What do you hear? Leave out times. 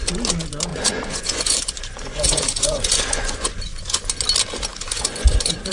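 Climbing rack of cams and carabiners jangling and clinking against each other as the climber moves, with scattered knocks throughout.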